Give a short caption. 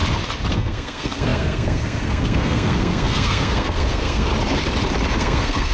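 Mountain bike descending a dry, leaf-covered dirt trail: tyres rolling over leaves and rough ground, with the bike rattling and clattering over the bumps. Wind buffets the bike-mounted camera's microphone.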